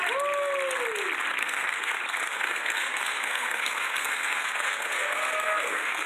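Audience applauding steadily, with voices calling out over the clapping shortly after the start and again about five seconds in.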